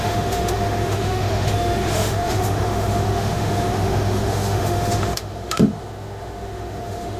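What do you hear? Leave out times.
A steady mechanical hum with constant low tones.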